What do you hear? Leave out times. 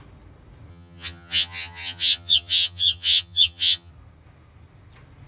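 Khướu bông cúc, a red-flanked babbler used as a decoy bird, calling in its cage: a few soft falling whistles.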